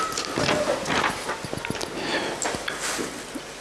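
Low-level room sound with scattered soft rustles and short small clicks and knocks, the noise of people shifting and handling things.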